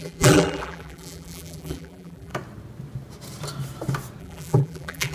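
Hands working the bead of a rubber bicycle-type tire onto a wheelchair wheel's rim: light rubbing and rustling of the tire, broken by scattered handling knocks and clacks. A sharp knock comes about half a second in and another near the end.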